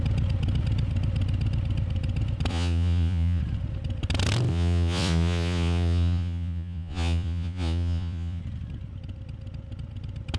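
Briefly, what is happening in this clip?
A 2020 Harley-Davidson Softail Street Bob's Milwaukee-Eight V-twin running through KessTech twin slip-on mufflers.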